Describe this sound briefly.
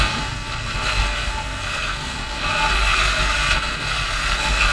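A vehicle driving at road speed: steady rumble of wind and road noise with an engine running underneath.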